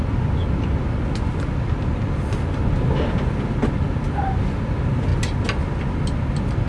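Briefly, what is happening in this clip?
Steady low mechanical rumble with a few light clicks and taps scattered through it.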